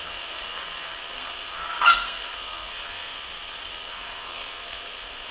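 A flock of Canada geese honking in flight: scattered faint honks, with one louder honk about two seconds in.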